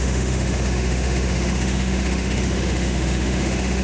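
An engine running steadily at an even pitch, a low hum under a wash of noise.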